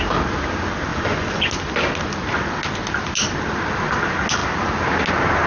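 Near quiet in a rosy-faced lovebird's cage, broken by about a dozen faint, irregular clicks and ticks from the bird moving about. The sharpest come about one and a half and three seconds in.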